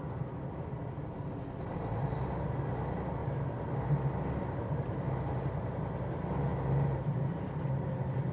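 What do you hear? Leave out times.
Detroit Diesel Series 60 inline-six diesel of an MCI D4000 coach, heard from on board while the bus drives.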